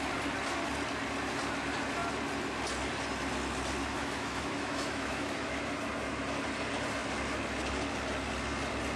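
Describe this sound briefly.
Small on-track rail maintenance machine's engine running steadily as the machine creeps along the track.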